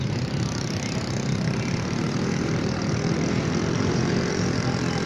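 A motor vehicle engine running steadily, with a second, higher engine note coming in about halfway through.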